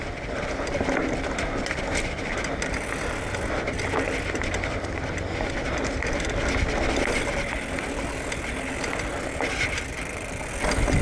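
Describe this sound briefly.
2019 Marin Bobcat Trail 5 hardtail mountain bike riding over a dirt singletrack: tyres rolling on dirt with the drivetrain and frame rattling.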